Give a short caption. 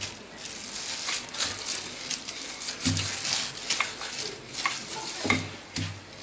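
Wooden rolling pin rolling out a slab of dough on plastic film over a granite counter: crackling and rustling of the film, with a few dull thumps at uneven times.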